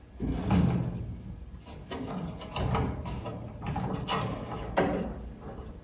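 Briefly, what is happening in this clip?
Hand work with a screwdriver at the screws of a sheet-metal oven panel.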